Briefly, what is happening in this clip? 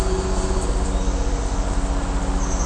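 Steady low hum throughout.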